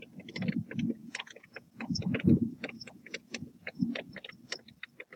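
Irregular light ticks and taps of raindrops on window glass, with a few soft low thumps in between.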